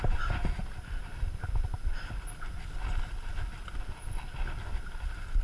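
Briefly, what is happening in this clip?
Mountain bike rattling and clattering down a rough dirt downhill trail, with tyre rumble and a steady run of knocks from the bike over bumps.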